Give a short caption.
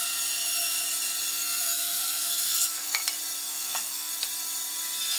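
Bandsaw running and ripping a pallet-wood board lengthwise: a steady hiss of the blade cutting over a steady motor hum.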